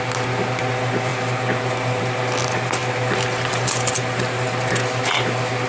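Hands handling and unwrapping a small plastic-wrapped toy: scattered light clicks and a few brief crinkles of the plastic, over a steady low hum.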